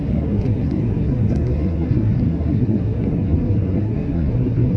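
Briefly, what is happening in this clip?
Steady rumble of a jet airliner's underwing turbofan engines and rushing air, heard from inside the passenger cabin during the landing approach, with a faint steady hum.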